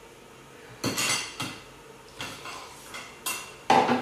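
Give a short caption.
A metal ladle and chopsticks clinking and knocking against bowls and the hot pot.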